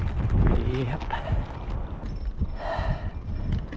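Mountain bike rolling along a dirt fire road: uneven low rumble of wind on the action-camera microphone, with irregular knocks and rattles from the tyres and bike over the rough dirt, and a short hiss about two and a half seconds in.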